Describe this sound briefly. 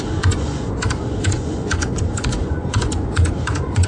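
Typing on a computer keyboard.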